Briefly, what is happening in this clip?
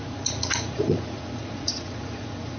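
Computer mouse clicking: faint, scattered clicks, several in quick pairs.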